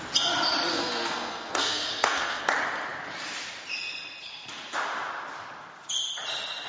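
Table tennis balls clicking sharply off bats and tables several times, irregularly spaced, each click ringing briefly in a reverberant sports hall, with voices in the hall.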